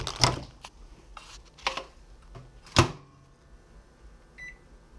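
A few knocks of handling, the loudest a sharp thud about three seconds in, then near the end two short high beeps from a microwave oven's keypad as its buttons are pressed.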